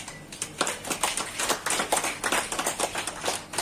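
Scattered applause: a small audience clapping unevenly, many separate claps a second.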